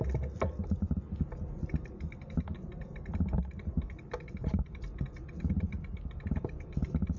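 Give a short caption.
A bicycle being rolled slowly, with rapid light ticking from its freewheel and scattered clicks and knocks.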